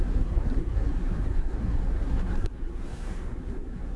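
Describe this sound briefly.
Mitsubishi Fuso truck's diesel engine running under way, heard from inside the cab as a steady low rumble with road and wind noise.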